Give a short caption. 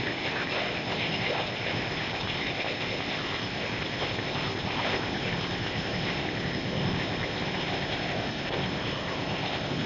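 Water trickling and running steadily through flooded rice paddies and their channels. A few sharp clicks cut in.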